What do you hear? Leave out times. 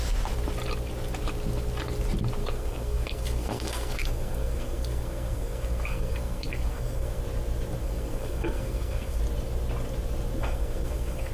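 Metal fork pressing and cutting into a dense, chewy brownie on a wooden board, with scattered light clicks and taps over a steady low hum.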